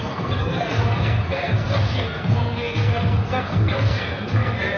Calgary, AB, Canada - Century bowling
8 December 2015